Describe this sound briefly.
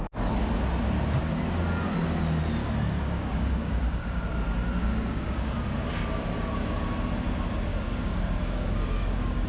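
Class 166 diesel multiple unit's engines running with a steady low drone.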